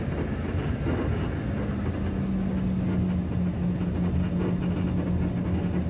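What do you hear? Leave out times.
Cabin noise of an Embraer ERJ-145 taxiing, heard from a seat over the wing: its rear-mounted Rolls-Royce AE 3007 turbofans running at taxi power with a steady low hum over a rumble.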